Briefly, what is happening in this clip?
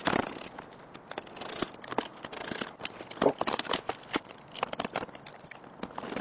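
Irregular clicks, knocks and scrapes of a plastic interior door handle and lock assembly being fitted against the bare steel inner door panel of a Lexus SC, with a screwdriver working at its mounting.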